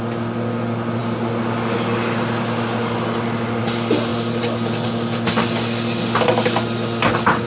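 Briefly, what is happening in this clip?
Solaris Urbino 18 III Hybrid articulated bus idling at a stop, heard from inside at the front: a steady, even hum.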